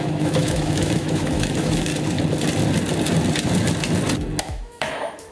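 Vitamix Total Nutrition Center blender running at speed, blending a smoothie; it shuts off about four seconds in, followed by a single knock.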